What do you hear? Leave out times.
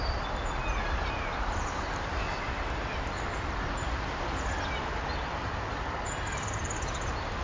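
Outdoor ambience: wind rumbling on the microphone, with small birds chirping now and then.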